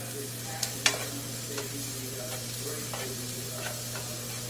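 Garlic frying with a steady sizzle in a nonstick pan while it is stirred, the utensil scraping and tapping against the pan several times, with a sharper knock about a second in. The garlic is being browned.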